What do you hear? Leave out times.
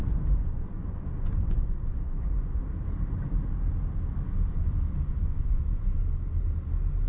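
Inside the cabin of a 2024 Range Rover Evoque, its 2.0-litre four-cylinder petrol engine and road noise make a steady low rumble while driving.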